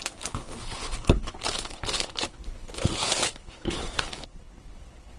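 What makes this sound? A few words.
plastic bag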